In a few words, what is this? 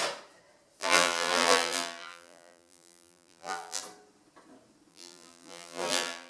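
pots and pans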